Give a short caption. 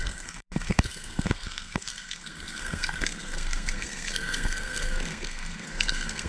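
Underwater ambience picked up through an action camera's waterproof housing: a steady wash of water noise with scattered crackling clicks.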